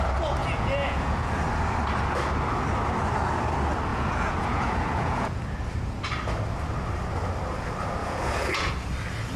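Street background with faint voices, then a sharp skateboard pop about eight and a half seconds in. About a second later comes a loud crash as skater and board come down on concrete at the bottom of a big stair set and the skater falls.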